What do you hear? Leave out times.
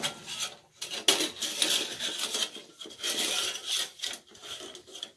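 Flat steel sewer rod scraping and rattling as it is fed by hand through the cleanout pipe.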